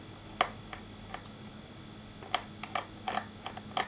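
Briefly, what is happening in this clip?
Phillips screwdriver working a screw out of a laptop's plastic hard-drive bay cover: a series of small, irregular clicks and ticks.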